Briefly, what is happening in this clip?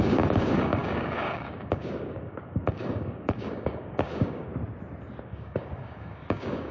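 Aerial firework shells bursting one after another in a fireworks display.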